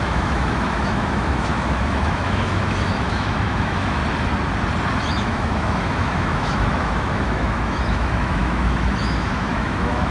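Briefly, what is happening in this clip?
Two Victorian Railways R class steam locomotives, R-761 and R-711, working up a grade in the distance, heard as a steady low rumble mixed with wind noise on the microphone.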